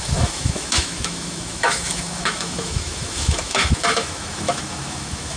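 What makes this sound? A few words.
spirit level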